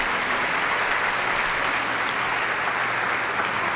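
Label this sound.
audience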